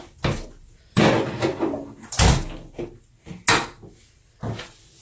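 A run of sharp knocks and clinks as things are handled at a bathroom sink, with a toothbrush being put into a small glass tumbler on the countertop. There are about a dozen separate knocks, the loudest about one and two seconds in.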